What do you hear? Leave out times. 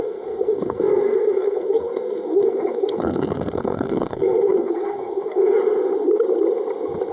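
Muffled underwater sound picked up by a camera in a waterproof housing.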